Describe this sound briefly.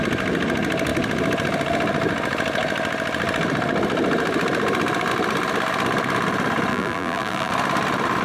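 Single-cylinder diesel engine of a Kubota RT155 walking tractor running hard under load as the tractor pulls through deep mud.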